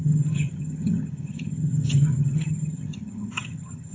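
Footsteps on a road, about two a second, under a low hum that swells and fades, loudest about two seconds in.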